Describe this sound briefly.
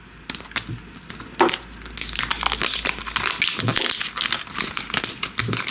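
Plastic shrink-wrap and packet wrappers crinkling and tearing in bursts as a plastic surprise-egg capsule is unwrapped, opened and its wrapped contents handled, with sharp plastic clicks among the crinkling.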